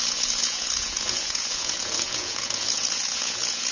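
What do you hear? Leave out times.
Harbor Freight Chicago Electric Flux 125 flux-core wire welder laying a bead.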